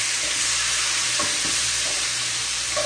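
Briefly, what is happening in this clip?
Marinated pork frying in hot oil in a metal wok with a steady sizzle, while a metal spoon stirs it and clinks and scrapes against the pans.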